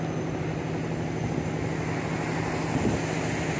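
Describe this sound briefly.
Cargo ship's engine running with a steady low hum under a constant rushing noise.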